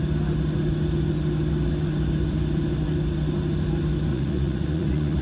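Cabin noise of a Boeing 737-700 taxiing, its CFM56-7B jet engines at taxi power: a steady low rumble with a constant hum and a faint high whine.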